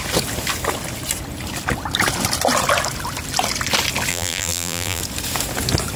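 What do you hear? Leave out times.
A hooked tilapia splashing and thrashing at the water's surface as it is drawn to the bank and netted.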